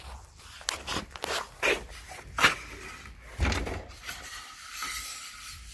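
Handling noise from a 1971 Buick Riviera grille being moved and turned over by hand on a quilted moving blanket. There is a run of light knocks and clicks, a heavier knock about three and a half seconds in, then a scraping rub and a last knock near the end.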